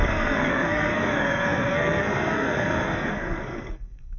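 Traxxas TRX4 RC crawler's brushed 550 motor and gear drive running with a steady whine. About three seconds in the whine falls in pitch as the truck slows, and about four seconds in it cuts off.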